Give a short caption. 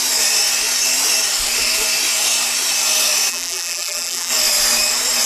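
Cordless drill spinning a round brush attachment against a carpet floor mat: a steady motor hum over the scrubbing hiss of bristles on carpet fibres, agitating freshly sprayed carpet cleaner into the pile.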